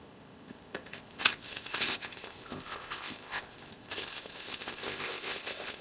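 Plastic packaging, bubble-wrap pouches and plastic bags, crinkling and rustling as it is handled. It starts about half a second in as a run of irregular sharp crackles.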